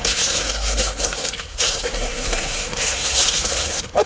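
220-grit sandpaper rubbed by hand over the painted metal 5.0 engine badge plate of a 1990 Mustang: a continuous scratchy rasp that swells and eases with each stroke.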